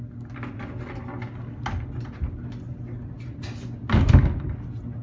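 Wooden closet door being moved: a few light clicks, then a louder knock and rub about three and a half seconds in, over a steady low hum.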